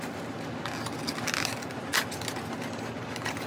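A small paperboard product box being opened by hand: faint rustles and light clicks of the card, with one sharp click about two seconds in.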